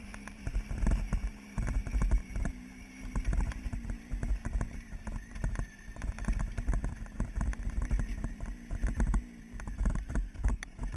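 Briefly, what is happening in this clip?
Motorcycle engine running while the bike is ridden over a rocky dirt track, with constant irregular knocks and rattles and heavy low rumble as the bike and its handlebar-mounted camera are jolted over the stones.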